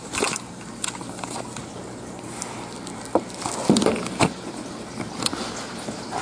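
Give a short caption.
Crinkling and rustling of a nylon down jacket with a cat inside it.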